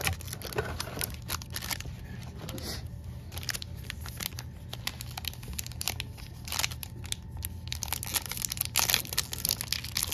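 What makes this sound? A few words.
card pack wrapper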